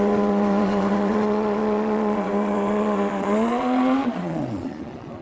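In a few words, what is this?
motorcycle engine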